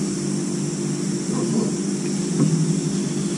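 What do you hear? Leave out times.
Steady hum and hiss of a running fan-type appliance, with a few faint light ticks.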